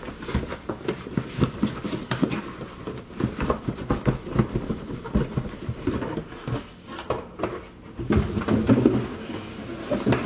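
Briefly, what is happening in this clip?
Cardboard shipping box being unpacked by hand: flaps rustling and a boxed toaster scraping and knocking against the cardboard as it is pulled out, in irregular rustles and knocks.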